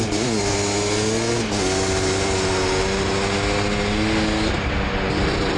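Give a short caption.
1987 Suzuki LT500R Quadzilla's 500cc two-stroke single on an FMF Fatty pipe, under way at speed.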